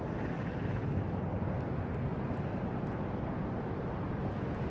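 Wind buffeting an outdoor microphone: a steady low rumble with no distinct events.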